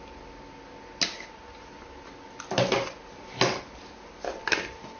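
Handling noise from white cardboard packaging and a USB-C cable: a handful of light, brief taps and rustles, spread out over a few seconds, as box parts are picked up and set down.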